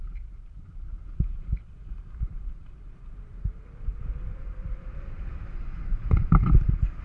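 Mountain bike rolling over a bumpy dirt trail: tyre rush, wind on the microphone and repeated low thumps from the bumps, with a burst of knocks and rattles about six and a half seconds in.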